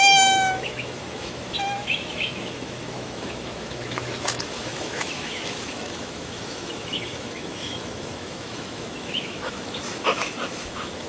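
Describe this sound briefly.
A male tortoise mating, mounted on a female.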